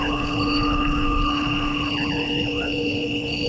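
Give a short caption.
Dusk woodland ambience.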